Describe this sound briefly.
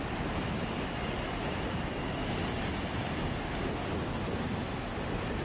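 R160 subway train running in along the elevated track toward the platform, a steady rumble of wheels on rails.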